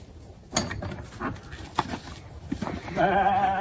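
A few knocks and clicks as a wooden shed door is worked open. Near the end comes a bleat: one long, wavering call lasting about a second.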